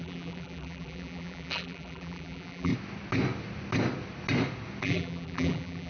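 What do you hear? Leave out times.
Hammer blows on a steel tube driver, tapping an oil seal down into a Komatsu SAA6D140E-5 water pump housing.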